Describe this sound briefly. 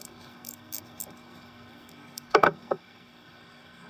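Hand tools on the cast-iron housing of an old electric motor being taken apart: scattered metal clicks and clinks, with a few sharper taps, over a faint steady hum.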